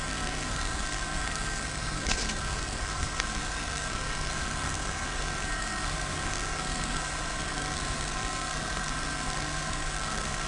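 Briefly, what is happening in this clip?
Steady background hum and hiss from the recording setup, made up of several constant hum tones over a low rumble.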